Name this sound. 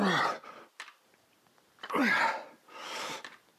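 breathing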